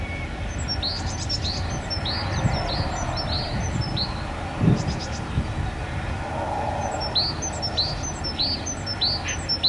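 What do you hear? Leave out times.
A songbird singing four phrases, each a quick run of about eight to ten high, falling notes.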